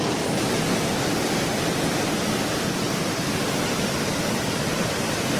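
Harajiri Falls, a broad waterfall in heavy flow after days of rain, rushing with a steady, unbroken sound of falling water.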